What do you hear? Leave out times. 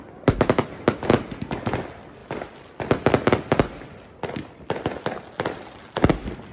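Fireworks going off in rapid volleys of sharp bangs and crackling, coming in clusters with short lulls between them.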